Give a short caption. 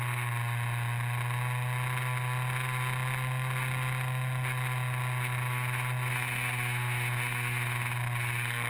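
Electric motor and propeller of a FunCub RC airplane, heard from a camera on board: a steady motor whine over wind hiss, its pitch dipping and rising again a few times as the throttle changes.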